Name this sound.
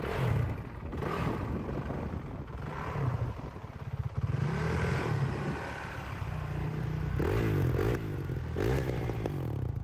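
dirt bike engine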